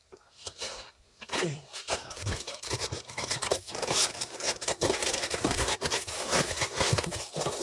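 Plastic packaging crinkling and rustling with small knocks as packing material is handled, starting about a second in and going on unevenly.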